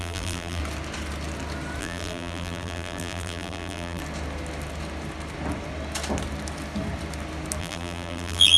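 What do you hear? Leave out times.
Budgies cracking and husking seed with their beaks: many small irregular clicks and ticks, over a steady low hum.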